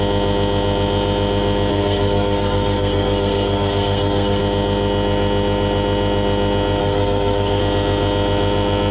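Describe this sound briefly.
The Alisport Silent-in motorglider's self-launch engine running steadily at constant power, heard from inside the cockpit as a loud, even drone with a fast regular pulse.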